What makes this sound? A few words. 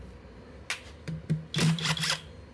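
impact wrench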